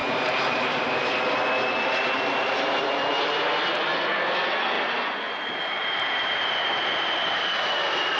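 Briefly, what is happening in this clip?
A jet airliner passing low overhead: loud, steady engine noise with a high fan whine that drifts slowly in pitch.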